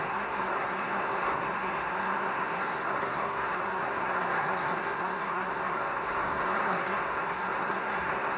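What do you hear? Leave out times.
Challenger II ultralight's engine and propeller droning at a steady cruise setting, mixed with steady wind noise on an outside-mounted microphone.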